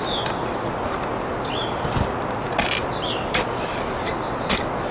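Garden fork working clay soil, its steel tines striking and breaking the clods with four sharp clicks in the second half. A bird gives short falling chirps about once a second.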